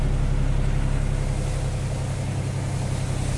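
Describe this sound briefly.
Sonalika DI-42 RX Sikandar tractor's diesel engine running steadily at working speed, driving a thresher through a long belt.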